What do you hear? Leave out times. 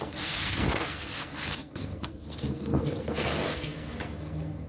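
White foam packing sheets and a cardboard box being handled and unwrapped by hand: irregular rustling and rubbing.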